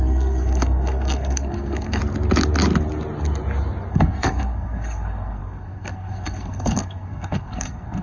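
Kitchen knife cutting and prying the core out of a raw head of cabbage on a plastic cutting board: irregular crunching, crackling and scraping of the leaves, with one sharp knock about four seconds in. A low rumble runs under the first half.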